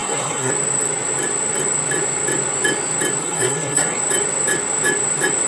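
Small metal lathe running slowly, spinning a model-engine crankshaft held offset in a crankpin-turning fixture, with a steady high whine and a running hum. A light tick repeats about three times a second, starting about half a second in.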